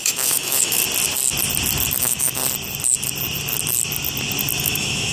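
Crickets trilling steadily, with short scratchy clicks and rustles from gloved hands working a nylon net.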